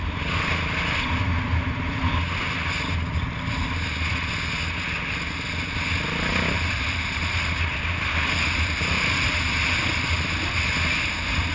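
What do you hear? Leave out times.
Dirt bike engine running steadily as the bike rides down a rough trail, heard from an onboard camera with wind rushing over the microphone.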